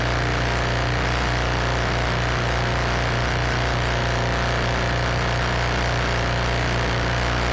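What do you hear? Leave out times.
Predator 212cc single-cylinder four-stroke engine running loud and steady while driving the canoe's propeller shaft under way.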